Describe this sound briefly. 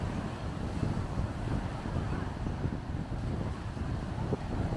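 Wind buffeting the microphone, a steady low rumbling noise with no distinct events.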